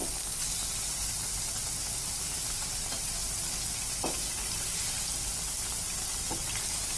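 Urad dal and colocasia-leaf vadas deep-frying in hot oil in a kadhai: a steady sizzle, with a single short click about four seconds in.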